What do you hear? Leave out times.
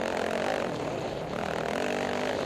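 Off-road racing motorcycle engine heard from a helmet camera, running hard and rising and falling in pitch as the rider works the throttle, under a steady rush of wind noise.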